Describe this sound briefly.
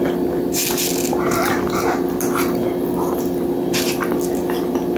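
Close mouth sounds of someone chewing soft cheese fries with roast beef, with scattered small clicks, over a faint steady hum.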